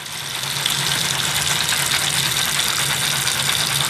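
Soapy hands being scrubbed together with a loofah over a bathroom sink: a steady wet rubbing hiss, with a constant low hum underneath.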